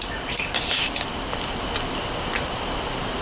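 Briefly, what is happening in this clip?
Food-prep handling sounds.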